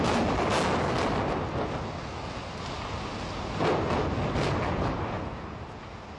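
Explosive demolition of high-rise concrete tower blocks: a volley of demolition charges fires in a rapid string of sharp cracks, followed by the deep rumble of the tower coming down. About three and a half seconds in, a second volley of cracks goes off as the neighbouring tower is blown, and the collapse rumble slowly fades near the end.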